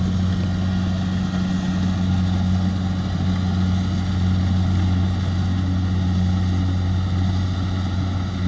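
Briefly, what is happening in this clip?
Kubota DC70 rice combine harvester's diesel engine running steadily at working speed as it cuts and threshes ripe rice, a constant low drone.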